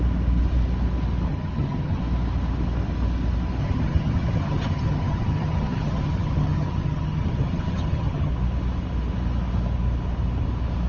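Sailboat's auxiliary engine running steadily under way, a low even drone with a faint steady whine above it.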